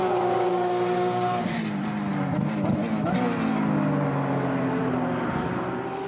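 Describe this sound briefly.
GT3 race car engines, among them Porsche 911 GT3 R flat-sixes, accelerating hard out of a corner. The pitch climbs and drops back repeatedly as each car shifts up through the gears, and several cars pass one after another.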